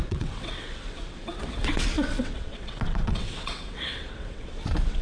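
Theatre audience laughing in scattered bursts, mixed with short wordless vocal sounds and several dull thumps from performers moving on the stage floor.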